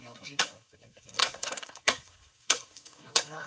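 About six sharp knocks of cooking at work, roughly two-thirds of a second apart, with people talking between them.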